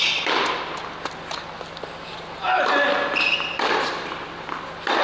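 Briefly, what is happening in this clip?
Tennis ball struck by racquets and bouncing on an indoor hard court during a rally.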